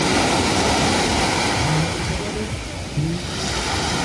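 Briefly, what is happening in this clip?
Small surf breaking and washing up a beach of coarse sand and fine pebbles.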